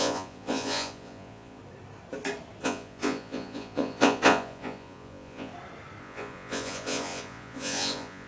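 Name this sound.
spatula scraping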